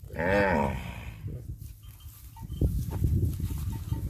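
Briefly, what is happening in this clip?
Cattle mooing.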